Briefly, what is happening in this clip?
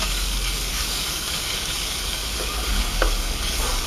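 Sliced kabanos sausage sizzling as it fries in a Trangia frying pan on a portable gas stove, a steady hiss.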